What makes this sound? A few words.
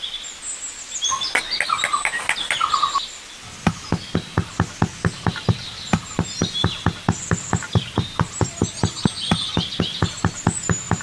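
trowel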